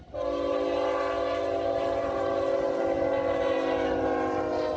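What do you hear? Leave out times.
CSX diesel locomotive's multi-chime air horn blowing a long blast, a short blast and another long blast.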